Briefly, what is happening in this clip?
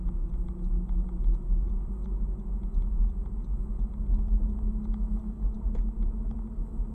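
Engine and tyre-on-road noise inside a moving car's cabin: a steady low rumble with the engine note drifting up and down as the car drives.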